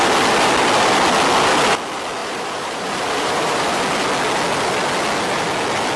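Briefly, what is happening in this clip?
Soyuz rocket engines at liftoff.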